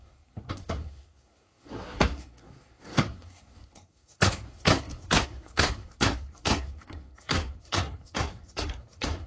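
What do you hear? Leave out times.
Hammer blows on a rusty cast-iron engine vaporiser casting, knocking at a seized stud to work it loose.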